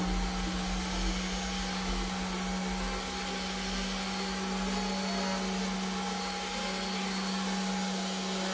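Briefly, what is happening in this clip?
Random orbital sander running steadily as it is worked over a cured epoxy resin clock face: a continuous motor hum with one constant low tone and a rushing noise of the pad on the resin.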